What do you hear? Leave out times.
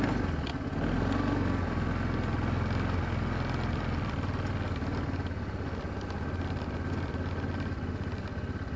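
Kawasaki Prairie 360 ATV's single-cylinder four-stroke engine running while plowing snow.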